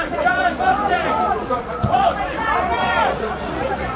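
Several voices shouting and calling out, overlapping, at a football match, with no clear words.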